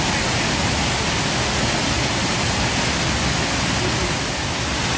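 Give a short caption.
Rushing water of a river waterfall and rapids: a steady, even rush of white water.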